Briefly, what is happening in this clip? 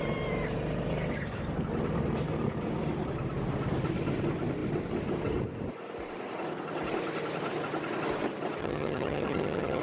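Engine of a small open vehicle running at speed, with wind rushing over the microphone.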